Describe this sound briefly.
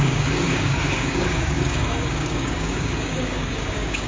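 Dust-storm wind blowing steadily, buffeting the microphone, with faint road traffic underneath.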